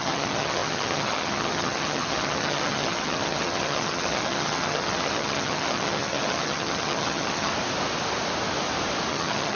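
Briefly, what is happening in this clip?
Waterfall cascading down rock terraces.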